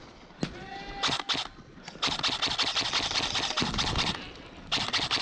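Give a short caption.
Airsoft guns firing on full auto: a rapid clatter of shots in several long bursts with short pauses between them.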